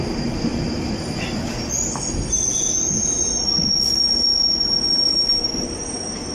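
London Underground Northern Line train (1995 Tube Stock) standing at the platform with its equipment running: a steady low rumble, joined about two seconds in by a steady high-pitched whine.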